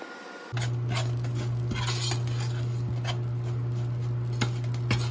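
A metal spoon scraping and clinking against a stainless steel saucepan while stirring dry dark brown sugar, in irregular strokes with one sharper clink near the end. Under it, a steady low hum starts suddenly about half a second in.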